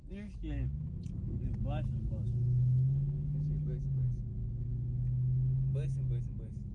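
Car engine and road drone heard inside the cabin while driving: a low steady hum that swells about half a second in, is loudest mid-way and eases off near the end.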